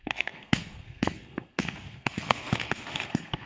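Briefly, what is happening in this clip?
Consumer fireworks going off: bangs and crackling.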